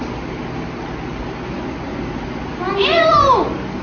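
A single drawn-out, meow-like call that rises and then falls in pitch, lasting just under a second about three seconds in, over a low steady background.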